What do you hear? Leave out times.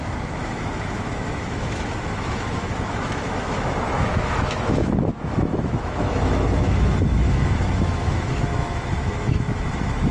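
City street ambience of traffic passing.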